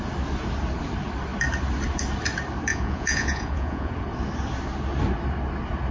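Metal straw clinking against a drinking glass: a quick run of light clinks over about two seconds.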